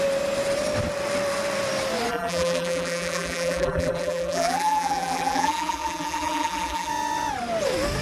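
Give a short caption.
Quadcopter's Sunnysky 2300kv brushless motors on a 3S battery spinning 5x3x3 three-blade props, making a steady whine.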